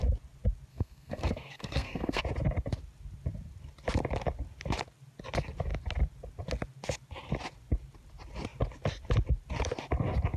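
Irregular close-up clicks, taps and low knocks with some rustling, like small objects being handled and tapped right at the microphone.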